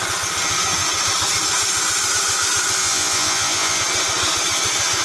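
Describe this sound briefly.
Band saw running steadily as a thick wooden slab is fed through the blade and cut.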